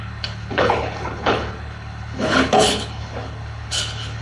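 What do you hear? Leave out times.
Irregular clattering knocks and rattles, about a dozen, as packed leaf-vacuum parts (hose, chute and metal trailer frame) are shifted and handled in their pallet crate, over a steady low hum.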